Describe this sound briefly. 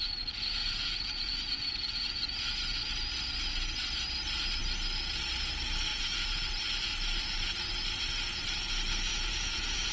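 Volvo FH16 truck with its 16-litre straight-six cruising on a snow-covered road.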